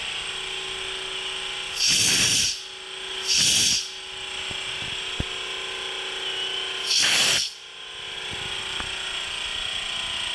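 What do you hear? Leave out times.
SMTmax SL-310 oil-free air compressor running steadily.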